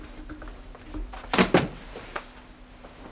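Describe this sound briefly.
Door sounds in a small room: a few light knocks and clicks.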